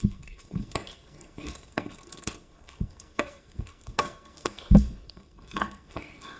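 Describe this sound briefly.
Cutlery clinking and scraping against dishes as instant noodles are eaten, in irregular strokes with a few louder knocks.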